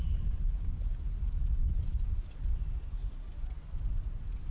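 Wind rumbling on the microphone in an open field, with a thin, high chirp repeated in pairs about twice a second from about a second in until near the end.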